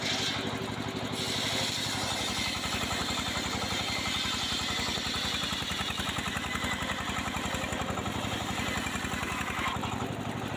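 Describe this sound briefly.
Homemade engine-driven circular table saw ripping a teak log lengthwise, the engine running steadily under the cut.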